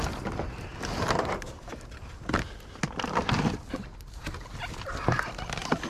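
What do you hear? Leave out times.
Irregular footsteps, knocks and rustling as people move about and handle debris, with short stretches of indistinct low voices.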